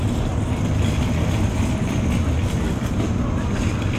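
Steady city street ambience: a low rumble of passing traffic with faint voices of passers-by.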